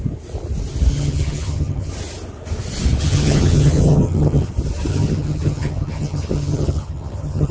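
Wind buffeting the phone's microphone: an uneven low rumble that swells and fades, strongest about three and a half seconds in.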